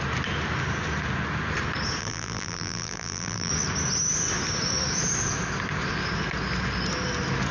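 Small birds chirping in the trees: a run of short, high, repeated calls through the middle and again near the end, over faint outdoor background, with a few sharp single clicks.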